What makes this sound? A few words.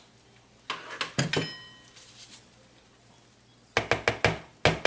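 stick blender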